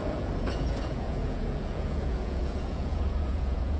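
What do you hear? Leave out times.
Scania N94UD double-decker bus's five-cylinder diesel engine heard from inside the lower-deck saloon while the bus drives.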